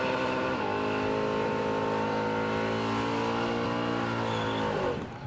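Drag car's engine held at high revs during a burnout, tyres spinning and smoking, with a slight dip near a second in; the revs fall away about five seconds in as the driver lets off.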